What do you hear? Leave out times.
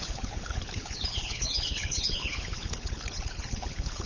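Steady rustling and handling noise with many small clicks as a puppy tugs at a rag in the grass. Short bursts of high, quickly falling bird chirps come a few times.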